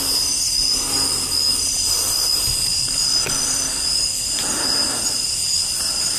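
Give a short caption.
Steady high-pitched chorus of night insects in tropical forest.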